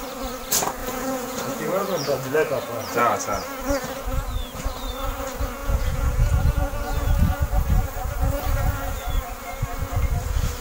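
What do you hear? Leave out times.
Honeybees buzzing in flight around a spill on a table: a steady hum of wingbeats.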